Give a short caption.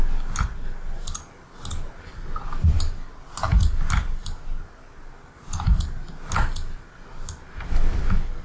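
Irregular clicking of a computer mouse during 3D modelling work, with dull low thumps mixed in.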